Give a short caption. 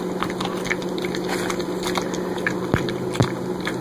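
Boston Terrier chewing and crunching popcorn: a quick, uneven run of small crunches and clicks.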